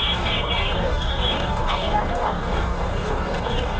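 Busy street traffic with a constant rumble and background voices; a vehicle horn beeps several times in quick succession in the first couple of seconds.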